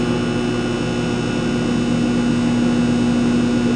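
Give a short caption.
A steady electrical hum: several low tones held level without change, over a faint hiss.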